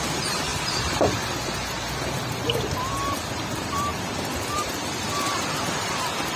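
A newborn puppy gives one short, sharp squeak about a second in. Faint, short bird chirps in the background.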